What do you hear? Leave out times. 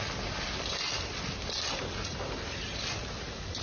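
Flat metal spatula scraping and clanking rapidly against a steel kadhai as an onion-tomato masala sizzles in oil.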